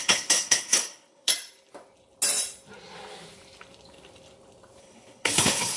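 A stainless steel serving spoon knocked against the rim of a stainless stockpot, about eight quick metallic clinks, followed by a couple of single knocks as it is laid down. About five seconds in, the stainless lid goes onto the pot with a sudden clash, followed by a hiss that slowly fades.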